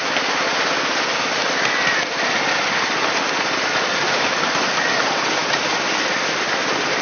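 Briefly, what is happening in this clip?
Miniature railway train running along its track, heard from an open passenger carriage: a steady rattling hiss of wheels and carriages on the rails, with a few faint clicks.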